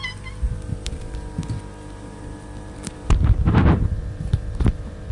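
A domestic cat watching birds through a window gives a short, rising chirp just after the start, the little call cats make at birds. Around the middle come a louder rustling scuffle and a few sharp knocks.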